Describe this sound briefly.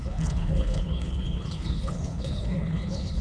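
Small birds chirping now and then.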